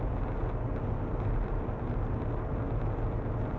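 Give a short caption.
Steady road noise inside a car cruising on a highway: an even, deep rumble of tyres and engine that holds unchanged throughout.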